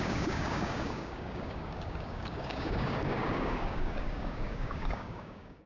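Wind buffeting the microphone over sea washing at the shoreline: a steady rumbling hiss that swells about halfway through and fades out near the end.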